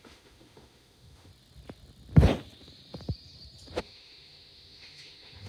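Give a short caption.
Kittens scuffling and pouncing on a carpet-covered cardboard scratcher, making a handful of soft thumps and knocks.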